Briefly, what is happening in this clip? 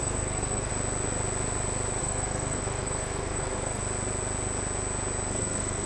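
Steady machine hum with hiss and a faint high whine, unchanging throughout.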